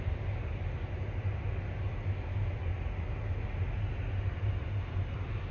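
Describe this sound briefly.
Airbus A320neo cabin noise in cruise: a steady low drone of engines and airflow with an even rush of air above it, unchanging throughout.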